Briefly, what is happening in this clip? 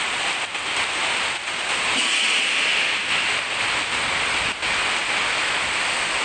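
Heavy rain falling steadily, with a few sharp taps.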